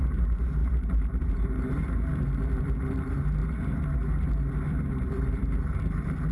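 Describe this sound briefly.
Polaris snowmobile engine running loud and close throughout.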